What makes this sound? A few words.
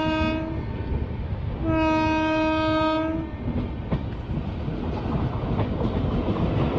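train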